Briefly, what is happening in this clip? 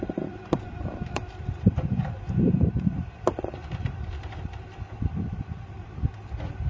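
Tow truck engine running with a faint steady whine, under irregular low rumbling from wind on the microphone and a few sharp knocks.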